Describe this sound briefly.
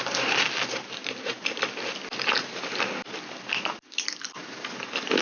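Close-miked biting and chewing of a large sugar-dusted, cream-filled donut: a dense run of sticky mouth clicks and crackles that goes on without a break, apart from a few brief pauses.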